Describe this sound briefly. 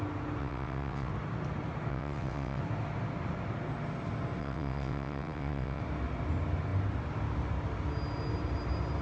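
MTR Island Line M-Train heard from inside the car as it pulls away from the platform and gathers speed into the tunnel.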